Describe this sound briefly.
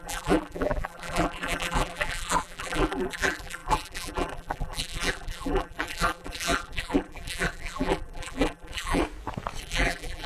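Shaved ice dusted with matcha being bitten and chewed: a rapid, continuous run of crisp crunches.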